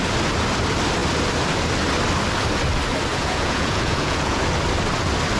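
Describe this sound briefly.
Water rushing over boulders in a rocky stream's cascades, a loud, steady rush without breaks.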